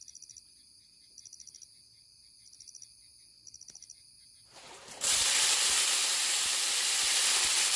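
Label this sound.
sizzle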